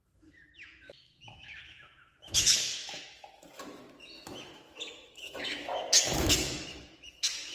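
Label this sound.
budgerigar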